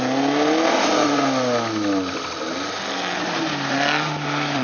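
Suzuki Samurai 4x4's engine revving, its pitch rising and falling several times as the driver works the throttle through deep mud.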